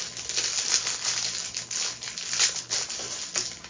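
Clear plastic packaging sleeve crinkling as a rolled diamond painting kit is pulled out of it: a steady run of irregular crackles.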